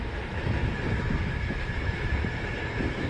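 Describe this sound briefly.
Wind buffeting the microphone of a handlebar-mounted camera on a moving bicycle, a steady low rumble mixed with tyre and road noise.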